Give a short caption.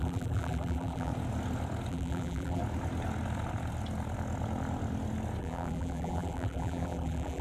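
Piston engines of light single-engine propeller airplanes taxiing at low power, a steady drone.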